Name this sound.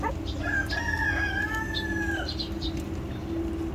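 rooster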